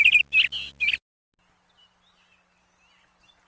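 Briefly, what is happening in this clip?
Birds calling.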